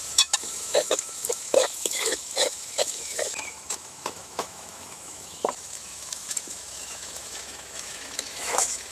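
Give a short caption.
Duck meat sizzling in a hot pan while it is stirred, with a steady frying hiss and irregular clicks and scrapes of the utensil against the pan.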